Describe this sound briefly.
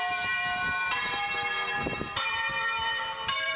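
The five tuned church bells of the Basilica di San Francesco, Bologna (notes D, F, G, A, C), swung electrically in the Bolognese 'doppio' style.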